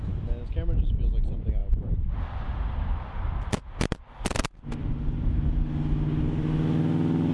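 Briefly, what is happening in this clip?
Straight-piped Toyota 1UZ 4.0-litre V8 in a Mazda B2200 mini truck, loud from inside the cab, its pitch climbing and dropping again and again as the truck accelerates and shifts through the gears.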